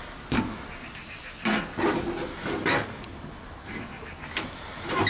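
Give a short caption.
Knocks and clatter of a large metal pot and firewood being handled at a small sheet-metal wood stove.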